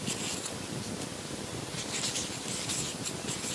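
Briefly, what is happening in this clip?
Crochet hook working wool yarn: two runs of small scratchy clicks and rustles as loops are drawn through.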